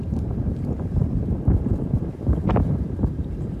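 Strong wind buffeting the microphone in a steady low rumble, with two louder gusts about a second apart midway.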